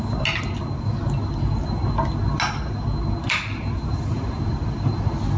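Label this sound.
spoon and bowl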